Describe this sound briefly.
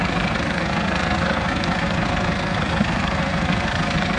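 Farm tractor engine idling steadily with an even, knocking pulse.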